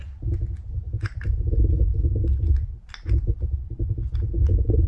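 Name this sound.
reel side plate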